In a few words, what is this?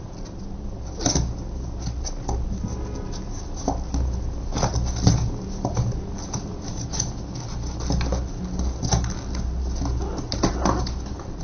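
kitten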